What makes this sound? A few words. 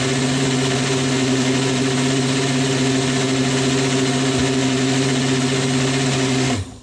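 blender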